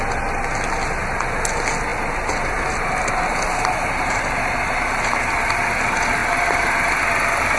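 Steady, low outdoor background noise with a few faint clicks scattered through it.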